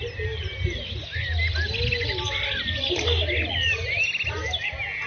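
Several small birds chirping in quick, overlapping calls, with a sharp snip of pruning shears cutting a branch about two and a half seconds in and a few lighter clicks after it.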